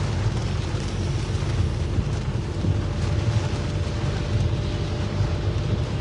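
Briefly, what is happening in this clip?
Steady low rumble and hiss of a car driving on a rain-soaked road, heard from inside the cabin: engine and tyre noise on wet tarmac, with a faint steady hum.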